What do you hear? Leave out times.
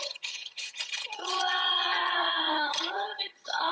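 A toddler's high voice singing and babbling in short phrases that slide up and down in pitch. Between phrases a clear plastic wrapper crinkles.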